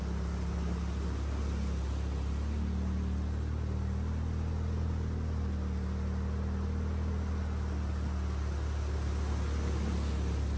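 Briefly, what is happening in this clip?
A vehicle engine running steadily at an even speed.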